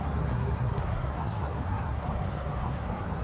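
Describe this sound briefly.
Cricket chirping.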